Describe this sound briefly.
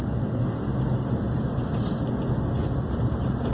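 Cabin running noise of an AREX express electric train, a Hyundai Rotem multiple unit, moving along the line: a steady low rumble of wheels on track heard through the carriage.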